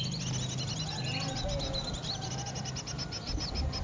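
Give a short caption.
Dense, unbroken bird chirping: bulbul lure calls from an MP3 speaker, used to draw sooty-headed bulbuls to lime sticks. A low steady hum runs underneath.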